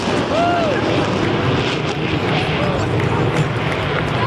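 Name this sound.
fighter jet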